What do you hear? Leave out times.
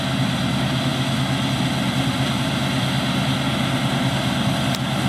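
Claas Lexion 650 combine harvester and John Deere 6930 tractor running side by side, the combine threshing wheat and unloading grain into the tractor's trailer. A steady, unbroken drone of engines and machinery.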